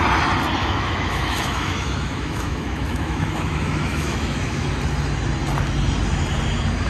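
A steady low engine drone, even throughout.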